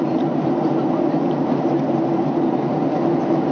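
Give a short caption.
Steady cabin noise inside a Boeing 767 in flight: the jet engines and the rush of air over the fuselage make an even drone, with a steady low hum running through it.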